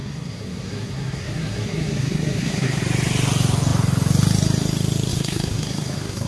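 A motor vehicle engine running, swelling louder from about two seconds in and fading again near the end, as of a vehicle passing by.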